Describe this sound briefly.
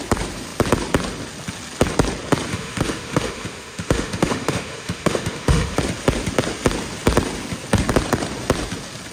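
Aerial fireworks going off.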